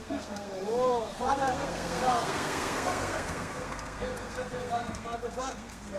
Thalgau, Austria - Walking with refugees III
a group of refugees during a walk from their camp to a church community for an afternoon coffee. This is a regular activity initiated by local volunteers when the first refugees arrived to Thalgau in summer 2015. At the beginning it was mainly Syrians, most of whom meanwhile got asylum and moved to other places, mainly Vienna. The ones remaining are mostly men from Afghanistan and Iraq, who recently got joined by a group from Northern Africa. According to Austria’s current asylum policy they barely have a chance to receive asylum, nevertheless the decision procedure including several interviews often takes more than a year. If they are lucky, though, they might receive subsidiary protection. Despite their everyday being dertermined by uncertainty concerning their future, they try to keep hope alive also for their families often waiting far away to join them some day.
During the last year, the image of refugees walking at the roadside became sort of a commonplace in Austria.